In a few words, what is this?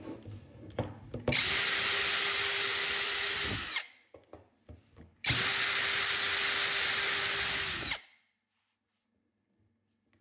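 power drill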